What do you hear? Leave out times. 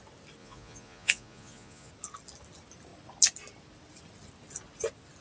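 Eating by hand, close to the microphone.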